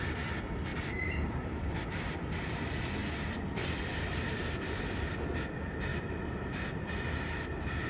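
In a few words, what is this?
freight train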